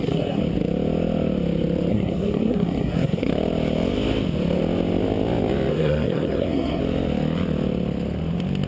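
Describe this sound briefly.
Yamaha motocross bike's engine heard from on the bike as it is ridden.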